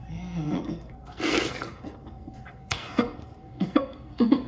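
Close-up eating mouth sounds: a short hummed "mm", a slurp about one and a half seconds in, then several wet lip smacks over the last two seconds.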